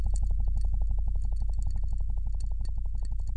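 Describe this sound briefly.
A pump pressurizing the water-filled test chamber holding the ice block.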